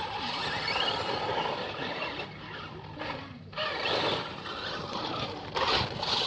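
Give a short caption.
1:10 scale radio-controlled short-course trucks driving fast over a dirt road: motor whir and tyres scrabbling on loose gravel.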